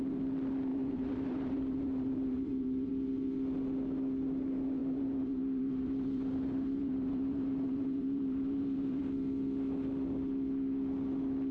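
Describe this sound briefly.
Motorcycle engine running at a steady cruising speed, its pitch holding level, with wind rushing on the microphone in uneven gusts.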